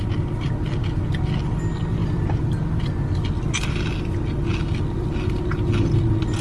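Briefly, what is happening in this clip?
Car cabin noise while driving: a steady low rumble of engine and road.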